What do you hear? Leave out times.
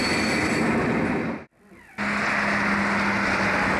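Freight wagons rolling past on the track close by, a steady rumble and rattle of wheels on rail. First a coal train's hopper wagons pass.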